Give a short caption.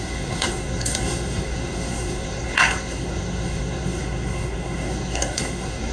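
A spoon clinking against a bowl now and then while spiced mashed-potato samosa stuffing is mixed.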